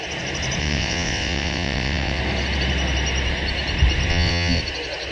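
Insects trilling in a steady, finely pulsing chorus, with a low rumble underneath for a few seconds and a single soft knock about two-thirds of the way through.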